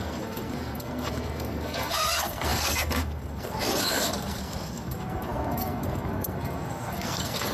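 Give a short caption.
Brushed-motor Traxxas Slash 2WD RC truck running on a 3S LiPo, its electric motor whining in repeated bursts of throttle.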